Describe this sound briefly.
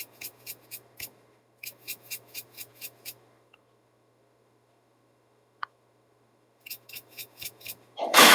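Makeup brush sweeping dust off a laptop circuit board.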